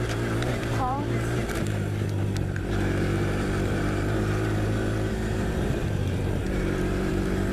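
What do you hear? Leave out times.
Yamaha Raptor 700R quad's single-cylinder engine running under way at a fairly steady pitch. The engine note drops and picks up again several times as the throttle or gear changes.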